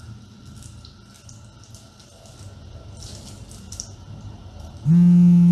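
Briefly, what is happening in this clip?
Scattered drips and small clicks in a tiled shower room.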